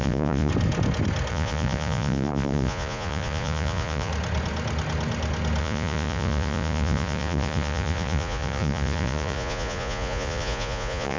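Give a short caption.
Massey-Ferguson MF 85 tractor engine running at a steady idle.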